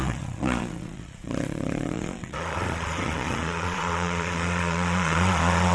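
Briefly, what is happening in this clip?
Dirt bike engines revving hard under load on a steep, muddy hill climb, the revs rising and falling as the riders work the throttle.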